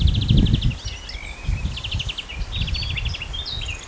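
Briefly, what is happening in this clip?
Common nightingale singing: varied phrases of fast, rattling repeated notes alternating with short whistles, one phrase after another.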